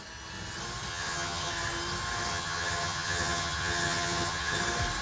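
Cordless drill/driver running steadily with a constant whine, driving a screw through the camper roof's edge to fasten the top to the lift arms. The whine builds up over the first second, then holds.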